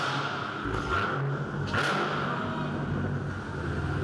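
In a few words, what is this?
car engine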